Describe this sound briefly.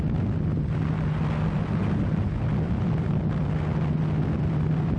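A 2015 Yamaha FZ6R's inline-four engine running at a steady, even speed with heavy wind rushing over the microphone.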